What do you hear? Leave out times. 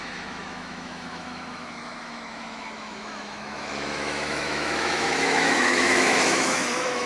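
Tractor horns honking.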